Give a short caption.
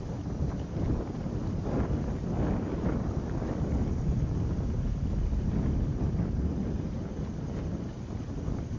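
Wind buffeting the microphone: a gusty low rumble that rises and falls.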